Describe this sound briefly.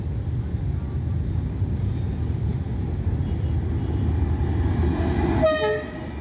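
D19E diesel locomotive running light through a level crossing: a steady low engine rumble.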